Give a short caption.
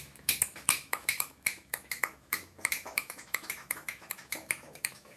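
American Bully puppy tugging and chewing at a jeans leg on a tiled floor.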